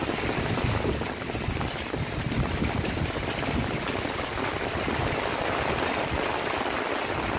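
Heavy rain falling steadily, a dense hiss, with wind buffeting the microphone in an uneven low rumble.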